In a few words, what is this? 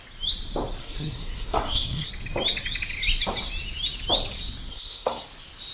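background music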